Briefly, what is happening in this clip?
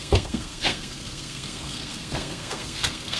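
Water rushing through the newly plumbed whole-house filter line with the house faucets open, purging air and debris.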